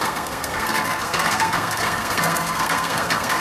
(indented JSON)
{
  "title": "Poznan, balcony - baking sheet",
  "date": "2017-07-28 11:28:00",
  "description": "rain drops drumming on a baking sheet (sony d50)",
  "latitude": "52.46",
  "longitude": "16.90",
  "timezone": "Europe/Warsaw"
}